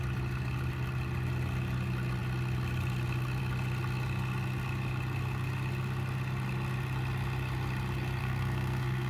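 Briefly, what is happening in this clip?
Antique farm tractor engine running steadily under load as it pulls a weight-transfer sled, a low even engine note that grows a little louder as the tractor draws near.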